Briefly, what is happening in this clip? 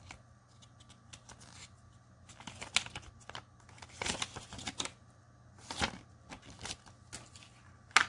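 Paper and cardboard handling noise: a paper instruction leaflet crinkles and rustles as it is unfolded and handled, with irregular clicks and taps from the small cardboard box and card being moved about.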